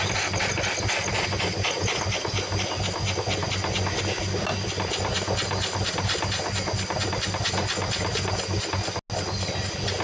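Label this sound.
torch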